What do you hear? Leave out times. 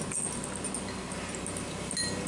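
A cat eating from a ceramic food bowl.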